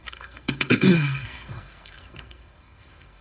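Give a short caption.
Mouth sounds of a person chewing a soft chicken biscuit sandwich: small wet clicks and smacks.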